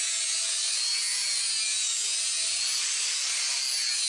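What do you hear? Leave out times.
Angle grinder with a thin cut-off disc cutting the copper windings off one side of an electric motor stator. The grinding runs without a break, its high whine wavering up and down in pitch as the disc bites.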